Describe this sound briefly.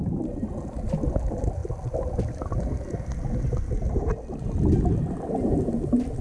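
Water sound recorded underwater: a muffled, uneven low rumble and gurgling, with a few sharp clicks.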